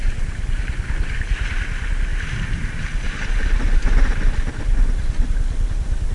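Wind buffeting the camera microphone as a low rumble, over the hiss of river current, which swells for a few seconds from about a second in.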